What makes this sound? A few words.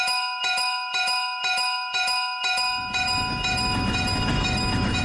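crossing bell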